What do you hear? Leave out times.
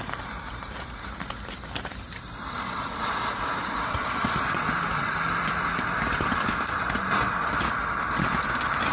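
TNT Fire Ants baby box fountain firework burning.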